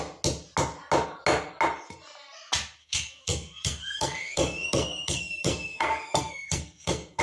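A wooden pestle pounding green chillies and coriander in a stone mortar: steady knocks about three a second, with a brief pause a little over one and a half seconds in before the pounding resumes. A thin whistling tone rises and then slowly falls in the background from about three and a half seconds in.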